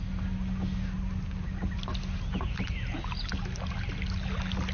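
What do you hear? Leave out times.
Wooden canoe paddle dipping and stroking through calm river water, with soft irregular splashes and drips.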